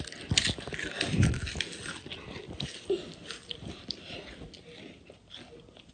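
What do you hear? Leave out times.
A child biting into and chewing a crisp chip right by the microphone.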